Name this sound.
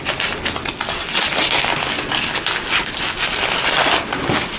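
plastic bag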